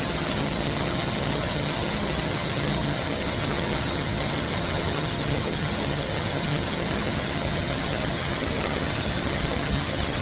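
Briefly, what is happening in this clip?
Water pouring over a concrete dam spillway and tumbling down stepped concrete falls: a steady, even rush.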